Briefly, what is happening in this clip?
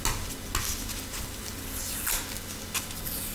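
Gloved hands handling a clear plastic coin capsule: a few sharp, separate clicks.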